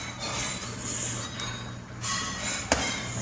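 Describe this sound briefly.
Tableware being handled during a meal: scraping and rustling.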